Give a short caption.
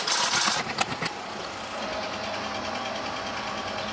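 Bally slot machine worked by its handle.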